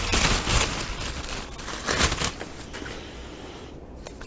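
Plastic bag crinkling and rustling as it is pulled off a piston and connecting rod by gloved hands. The crinkling fades after about two and a half seconds.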